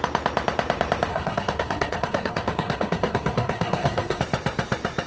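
A hydraulic breaker hammer on a Cat excavator pounds a concrete bridge pier. It gives a rapid, steady run of sharp blows at about ten a second as it breaks up the concrete.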